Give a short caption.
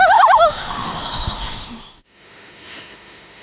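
Common loons calling.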